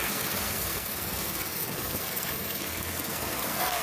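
Military helicopter hovering overhead, a steady rotor and engine noise.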